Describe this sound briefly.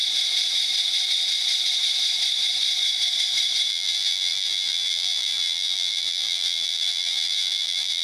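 00 gauge model train running on the layout's track: a steady, high-pitched electric motor whine with a fast, even flutter.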